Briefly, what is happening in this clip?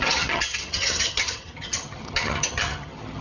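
Metal clinking, rattling and knocking of hand tools and fasteners as a fence rail is adjusted and bolted onto a table saw, with many sharp clicks and short scraping stretches.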